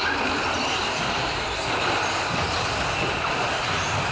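Radio-controlled short-course trucks racing on a track: motor whine and tyre noise over a loud, steady low rumble.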